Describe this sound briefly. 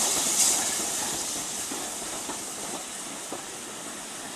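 Steam locomotive running past the platform, hissing steam.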